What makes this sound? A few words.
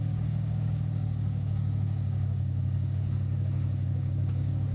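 engine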